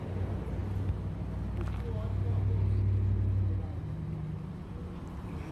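A motor vehicle engine running with a low rumble that swells louder about one and a half seconds in and drops back down about three and a half seconds in, with faint voices talking underneath.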